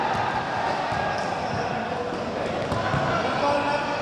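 Basketballs bouncing now and then on hard court flooring in a large hall, over a steady babble of crowd chatter.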